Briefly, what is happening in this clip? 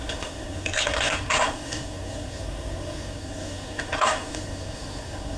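Typing on a computer keyboard.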